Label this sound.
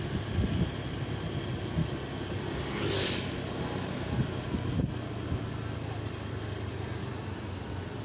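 road traffic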